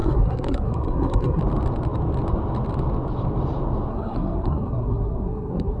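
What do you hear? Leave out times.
Car driving at road speed, heard from inside the cabin.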